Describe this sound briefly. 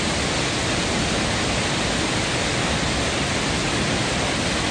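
Johnston Canyon's Lower Falls, a waterfall heard up close: a steady rush of falling water plunging into its pool, even and unbroken throughout.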